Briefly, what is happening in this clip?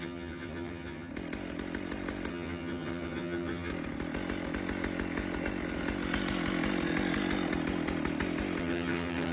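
Stihl two-stroke chainsaw engine running and revved in the air without cutting.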